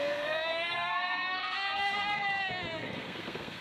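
A loud whistle sounding several pitches at once, like a chime whistle: it slides up as it opens, holds for about three seconds, then slides down and fades out.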